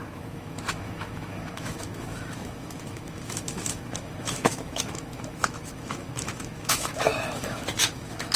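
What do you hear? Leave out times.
A toy package being picked at and pried open by hand: irregular small clicks and brief crinkling.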